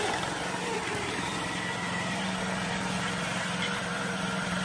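Small engine of a homemade tracked tank running steadily as the tank drives along, with an even, unchanging hum.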